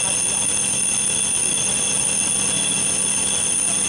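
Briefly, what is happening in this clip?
Milling machine face mill with solid CBN inserts finish-cutting a steel guide rail: a steady, high-pitched whine of several tones over a low hum.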